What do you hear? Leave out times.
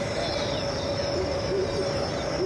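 Steady background noise of a large exhibition hall: an even wash of sound with a steady hum and a high faint tone running through it.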